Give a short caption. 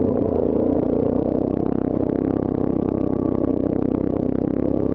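Yamaha Grizzly ATV's single-cylinder four-stroke engine running steadily under way on a rough dirt trail.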